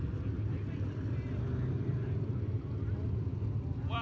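Engines of steel-block Limited Late Model dirt-track race cars running together around the track, heard as a steady low drone.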